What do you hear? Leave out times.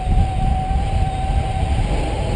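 Wind rushing over the camera microphone in flight, the loudest sound, with a paragliding variometer's steady beeper tone held underneath.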